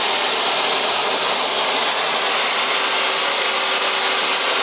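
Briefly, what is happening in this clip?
Portable jobsite table saw running without a stop, its motor whine holding one pitch. It is ripping the click-lock edges off laminate flooring planks, one plank after another.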